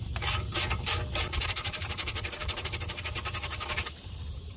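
Hand ratchet with an 8 mm socket clicking as it backs out an integrated wheel end (IWE) bolt: a few separate clicks, then a fast, even run of about ten clicks a second that stops about four seconds in.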